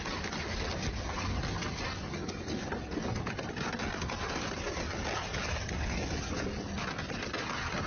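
Double-shaft shredder running under load, its cutter discs gripping and crushing a boxy domestic gas meter: steady machine noise with many rapid, irregular cracks and snaps.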